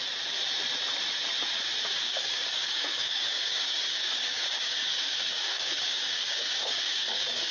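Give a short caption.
Steady, high-pitched chorus of insects, an unbroken shrill hiss, with a few faint short chirps.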